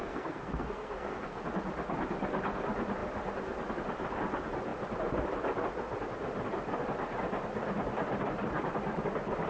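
Distant LMS Black 5 two-cylinder 4-6-0 steam locomotive working hard up a gradient: a steady, noisy exhaust sound carried across a valley.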